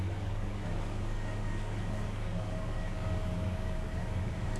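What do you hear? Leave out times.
Mercury outboard motor running under way at steady throttle, a deep steady drone.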